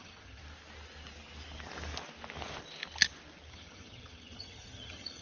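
Light rain hiss with wind rumbling on the microphone, and a single sharp click about three seconds in.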